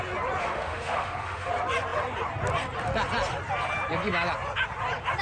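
Hunting dogs yelping and barking in short, repeated calls over the chatter of a crowd, the calls coming thicker in the second half.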